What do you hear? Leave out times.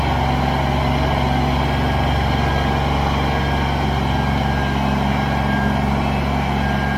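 Kubota BX23S compact tractor's three-cylinder diesel engine running steadily as it works the loader forks to lift the stump out.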